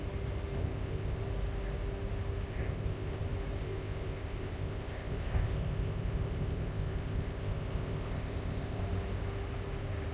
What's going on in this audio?
Fortunately I don't live nearby, but not far from home there is a factory that manufactures motorhomes, that's the atmosphere, made of machines, hammer noise blowers and all kinds of activity.
factory, tunnel